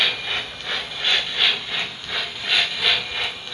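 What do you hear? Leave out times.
HO scale model of a South Australian Railways F class tank locomotive running with its train: a steady mechanical whirr with a fast, even rhythmic beat.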